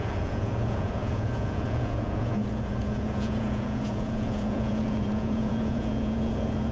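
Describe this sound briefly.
Inside a city bus on the move: the bus's engine drone and road noise, running steadily.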